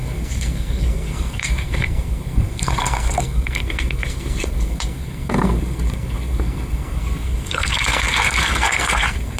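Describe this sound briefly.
Soapy water sloshing and dribbling in a plastic basin as diluted onion-and-detergent ant solution is mixed, with light clicks from a plastic bottle being handled.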